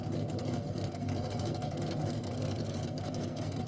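Car engine idling steadily, a low, even exhaust note with no revving.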